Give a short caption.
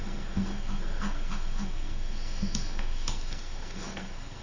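Clicks at a computer, mainly from a mouse, as a charting program is worked.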